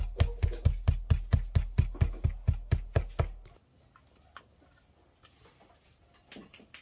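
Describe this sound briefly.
Hands patting a ball of corn masa flat into a tortilla.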